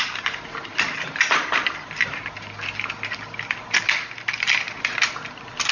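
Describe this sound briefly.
Screwdriver and small plastic parts of a toy car clicking and clattering while it is put back together, in irregular sharp clicks and taps.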